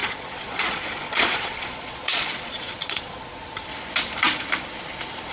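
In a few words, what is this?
machete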